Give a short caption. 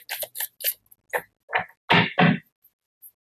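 Tarot deck being shuffled by hand: a quick run of crisp card flicks and snaps.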